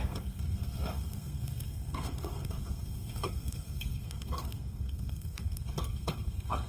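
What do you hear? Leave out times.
Lamb liver, heart and kidney kebabs on skewers sizzling over a charcoal grill, with scattered pops and crackles.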